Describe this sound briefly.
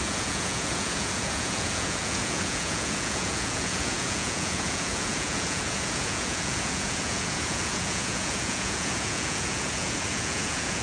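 Mountain torrent rushing over rocks.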